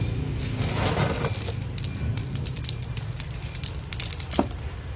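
Hand stirring and scooping a box of lightweight fired-clay pebbles (expanded clay balls): a run of dry clicks and rattles as the pebbles clatter against each other. A few pebbles drop back from the palm near the end.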